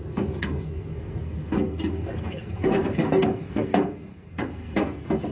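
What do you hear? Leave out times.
A dog biting and tugging at a tire toy hung on straps from a truck's underside.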